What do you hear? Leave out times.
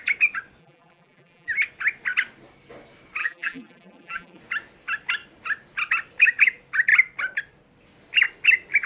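Yellow-vented bulbul singing.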